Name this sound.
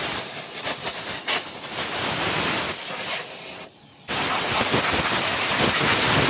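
spray gun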